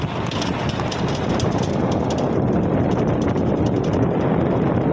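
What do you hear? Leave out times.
Steady wind rush on the microphone and road noise from riding along a paved road, with no clear engine note.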